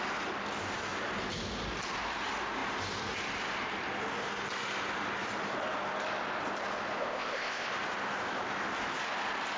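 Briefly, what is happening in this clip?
Ice hockey game in an ice arena: a steady noise of skates scraping the ice, with scattered knocks of sticks and puck over a steady low hum.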